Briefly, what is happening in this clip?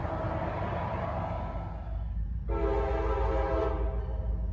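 CSX freight locomotive's multi-chime air horn sounding a series of blasts as the train approaches. There are two long blasts.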